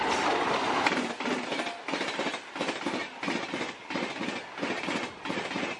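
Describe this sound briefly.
An express train passing at high speed behind a WAP-7 electric locomotive.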